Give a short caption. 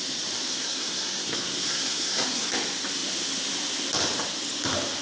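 Push broom and rubber floor squeegee scrubbing and pushing water across a wet, soapy tiled floor: a steady scraping hiss with a few sharp knocks.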